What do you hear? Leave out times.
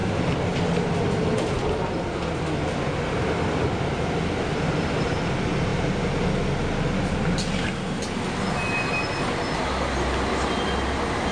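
MAN NG363F articulated city bus heard from inside, engine and drivetrain running with a steady low rumble and a whine that shifts in pitch.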